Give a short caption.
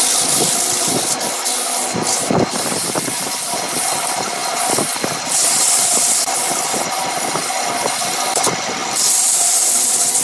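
Wood lathe running with a wooden vase spinning while it is sanded: a power rotary sanding pad pressed against the turning wood, and later sandpaper held by hand, giving a steady rubbing hiss over the lathe motor's hum.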